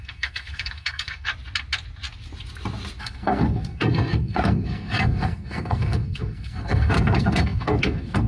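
A loosened starter motor being worked free by hand from the engine's bellhousing: irregular metal clicks, knocks and scrapes, louder and busier from about the middle on.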